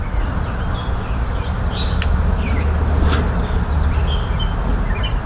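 Small birds chirping in short, scattered calls over a steady low rumble, with two sharp clicks a second apart near the middle.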